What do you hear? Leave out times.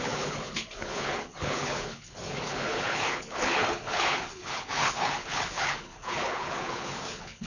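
Wet rag scrubbing ceramic floor tiles in repeated back-and-forth strokes.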